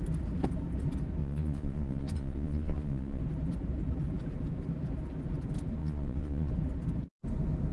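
Steady low drone of a ship's machinery, with a few faint clicks and taps of a cable connector and metal antenna fittings being handled. The sound cuts out for a split second near the end.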